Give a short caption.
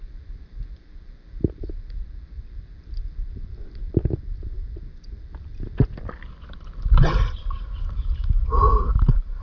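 Underwater sound from a camera held in a river.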